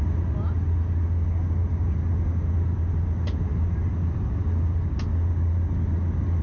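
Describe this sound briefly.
Cabin noise of a Bombardier Dash 8 Q400 turboprop heard from a window seat beside the propeller during the descent to land.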